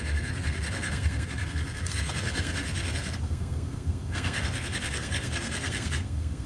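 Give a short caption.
Graphite pencil shading on drawing paper.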